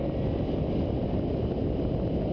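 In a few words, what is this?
car wind noise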